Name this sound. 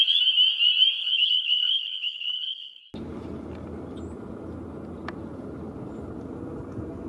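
frog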